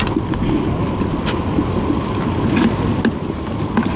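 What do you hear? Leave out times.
Steady rushing noise of sea and wind at the water's edge, with scattered sharp clicks and taps from rods, tackle and hooked horse mackerel being handled.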